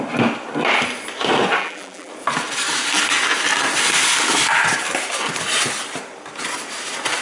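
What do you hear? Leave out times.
Handling noise as plastic Fat Shark Predator V2 FPV goggles are fitted onto a foam mannequin head.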